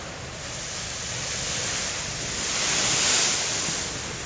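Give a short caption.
Ocean surf breaking against black lava-rock sea cliffs: a rushing wash of water and spray.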